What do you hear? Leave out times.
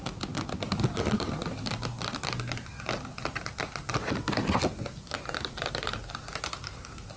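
Fast tapping of long fingernails on thin clear plastic makeup stencils.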